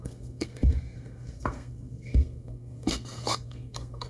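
A few separate knocks and clicks of small objects and plastic containers being handled and set down, with two firmer thumps, about a second in and again about halfway.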